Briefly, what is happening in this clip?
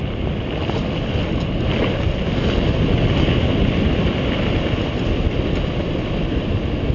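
Wind rushing over the camera microphone as a bicycle goes fast along a dirt trail.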